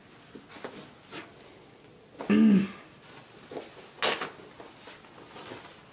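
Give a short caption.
Wet dog rubbing and rolling on its back on carpet, making scattered soft scuffs.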